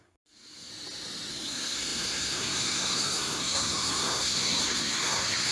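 Steady steam hiss from a model steam locomotive. It begins just after a brief gap about half a second in, swells over the next couple of seconds and then holds.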